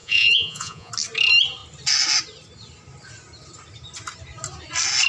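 Caged ciblek (bar-winged prinia) calling at its reflection in a mirror hung in the cage: short, sharp chirping phrases, each ending in a quick upward-hooked note, given three times, with one harsh rasping call about two seconds in. There is a lull of about two seconds before the last phrase.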